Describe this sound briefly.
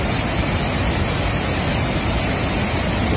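Loud, steady rush of water pouring through the open spillway gates of a dam.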